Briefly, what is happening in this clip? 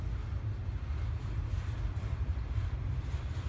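CSX double-stack intermodal freight train rolling past, its cars rumbling steadily on the rails, with wind buffeting the microphone.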